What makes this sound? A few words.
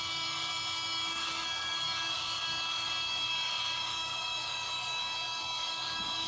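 air pump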